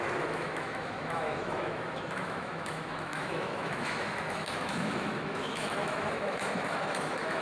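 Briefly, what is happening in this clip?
Table tennis rallies: the light, sharp clicks of celluloid balls struck by rubber paddles and bouncing on the tables, coming at an irregular pace, over voices talking in the background.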